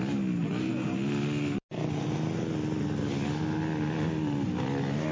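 Several off-road dirt bike engines revving up and down, their pitch rising and falling. The sound cuts out for a split second about two seconds in.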